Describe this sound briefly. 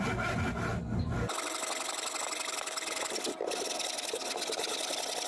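Handsaw cutting through a wooden table leg in quick, steady back-and-forth strokes.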